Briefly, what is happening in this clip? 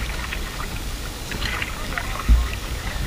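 Kayak paddling: water dripping and splashing off the paddle blades.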